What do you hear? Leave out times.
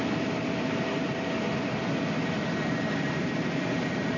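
Helicopter in flight heard from inside the cabin: a steady, loud engine and rotor noise with a few constant whining tones, unchanging throughout.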